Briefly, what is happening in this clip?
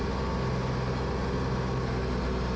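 Telehandler engine running steadily as the machine drives, carrying a welder on its forks.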